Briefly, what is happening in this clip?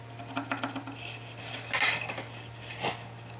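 Steel rule being slid and set down on a plywood board, with a pen scratching along its edge as lines are marked out: irregular short scrapes, rubs and light metallic clinks.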